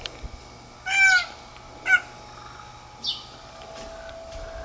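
Domestic cat meowing twice: a longer meow about a second in, then a short one about a second later.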